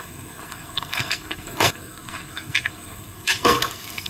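A few sharp knocks or clicks at irregular intervals: one loud strike about two seconds in and a quick loud pair near the end, with fainter ticks between.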